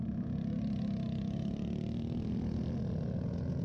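Several racing go-kart engines running together as the karts circle a dirt oval, a steady overlapping engine drone with no single pass standing out.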